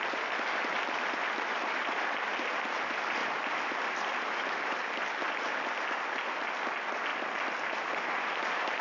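Concert-hall audience applauding steadily, many hands clapping at once, to welcome the conductor onto the stage. It starts to die away at the very end.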